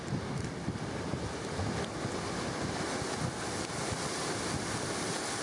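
Wind-driven storm waves on a large lake surging and crashing against a concrete seawall in a continuous roar, with wind buffeting the microphone.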